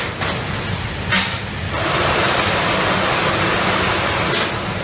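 Automatic vertical form-fill-seal bagging machine for 25 kg bags running amid factory din, a steady rushing noise. Short hisses come at the start, just over a second in, and near the end.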